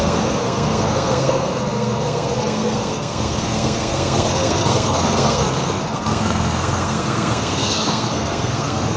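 A steady low mechanical hum and rumble with a few held low tones, like a running vehicle.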